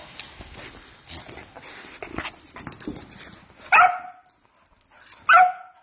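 Dogs scuffling close to the microphone with scattered clicks, then a dog barking three times, in short sharp barks, in the second half.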